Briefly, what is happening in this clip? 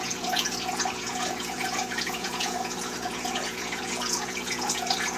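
Aquarium filter running: a steady trickle of water with constant fine bubbling and dripping ticks, over a low, steady electric hum.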